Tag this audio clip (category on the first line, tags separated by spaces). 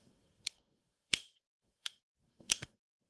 Sound effects > Other mechanisms, engines, machines
Gun Foley Pistol